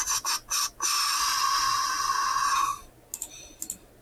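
Computer keyboard keystrokes: a quick run of clicks, then a steady noise lasting about two seconds, then a few fainter key clicks near the end.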